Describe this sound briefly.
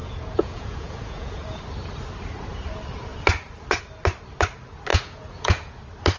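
Small hatchet chopping kindling on a log.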